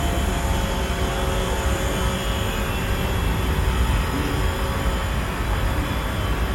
Hotel Parc Belle-Vue, Luxemburg - aircon
various sonic pattern of an aircon, above the hotel garage
(Olympus LS5, Primo EM172)